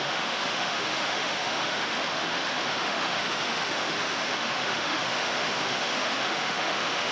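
Small waterfalls spilling down over rocks: a steady rush of falling water.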